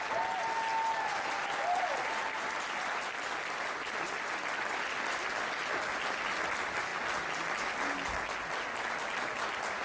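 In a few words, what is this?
applause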